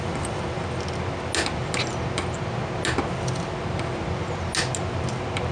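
Xuron flush cutters snipping the soldered component leads off a circuit board: a sharp click at each cut, three loud snips about a second and a half apart with a couple of fainter ticks between.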